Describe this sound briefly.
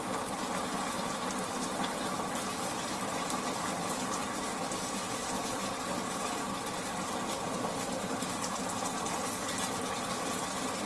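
Pork and onions frying in a pan on an induction hob: a steady sizzle over a constant mechanical hum.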